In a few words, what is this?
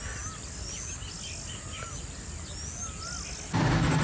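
birds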